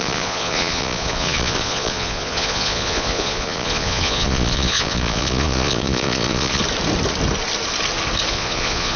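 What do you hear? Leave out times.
Wind buffeting the microphone on a moving bicycle, in uneven gusts, over tyre noise on the pavement and scattered clicks and rattles from the bike.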